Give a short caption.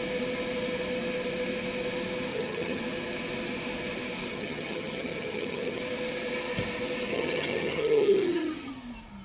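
Milwaukee M12 Fuel brushless wet/dry vac running with its hose inlet sealed around a pressure probe, a steady whine.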